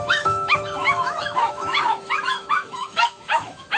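Many caged dogs barking and yipping at once, a continuous chorus of short, overlapping high barks with no pause.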